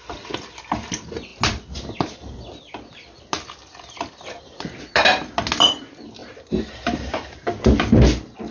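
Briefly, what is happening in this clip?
Wooden spoon stirring thick cornmeal porridge in a large aluminium pot, knocking and scraping against the pot's sides in irregular clicks.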